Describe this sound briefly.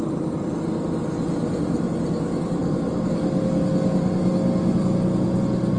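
Interior running sound of a KiHa 40 diesel railcar: the diesel engine's steady note with wheel and rail noise.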